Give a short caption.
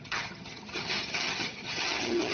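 Rustling and crinkling of a folded suit fabric being handled and spread out.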